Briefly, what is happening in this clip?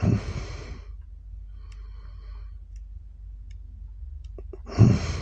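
Pages of a paperback comic book being turned.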